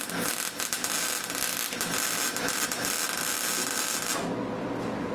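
Wire-feed welder arc crackling steadily while tack-welding a steel bracket, cutting off about four and a half seconds in.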